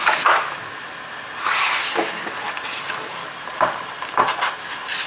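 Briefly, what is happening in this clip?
Pages of a hardcover picture book in a clear plastic cover being turned and pressed flat by hand: several bouts of paper rustling, with a few sharp flaps and taps as the pages land.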